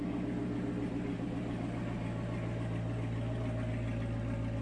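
2019 Chevrolet Corvette Grand Sport's V8 engine idling steadily just after being started.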